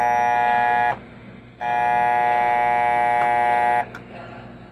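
American Flyer whistling billboard sounding its imitation diesel horn: a steady horn tone that cuts off about a second in, then a second blast of about two seconds.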